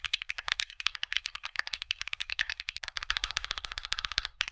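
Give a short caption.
Continuous typing on a Keychron Q2 aluminium-case 65% mechanical keyboard with lubed and filmed Gateron Ink Black v2 linear switches, PBT keycaps and relubed spacebar stabilizers: rapid keystrokes with a clacky sound.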